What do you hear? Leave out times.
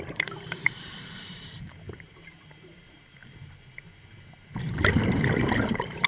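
A scuba diver breathing through a regulator underwater.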